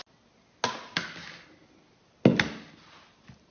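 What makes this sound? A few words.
frying pan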